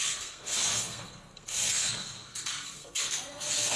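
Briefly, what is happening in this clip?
Manual chain hoist (chain block) hauled hand over hand while lifting an escalator truss.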